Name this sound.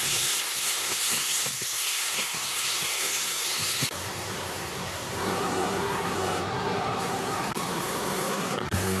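spray gun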